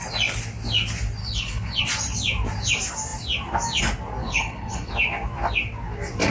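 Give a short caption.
Bird chirping.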